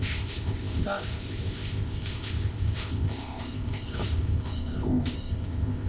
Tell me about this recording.
in a specialised cheese selling shop around midday, soundmap nrw: social ambiences/ listen to the people in & outdoor topographic field recordings